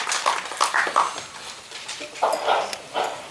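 Speech only: a man's last few words over a microphone, then a quieter stretch with faint, voice-like sounds.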